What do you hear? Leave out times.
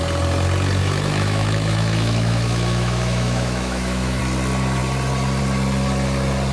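Diesel tractor engines, a Kubota 5501 and a New Holland 3600, running at full throttle under heavy load as the two tractors pull against each other in a tug-of-war.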